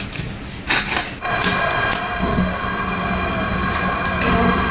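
Hand squishing and mixing sliced kakrol with spice paste in a steel bowl: a few soft wet scrapes against the metal. About a second in this cuts to a steady, even hum of several held tones that runs on unchanged.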